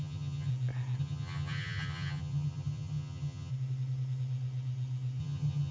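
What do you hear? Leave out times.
Heljan Class 35 Hymek OO-gauge model locomotive's motor and drive running under power fed straight to its wheel contacts, spinning the wheels as a cotton bud cleans the treads.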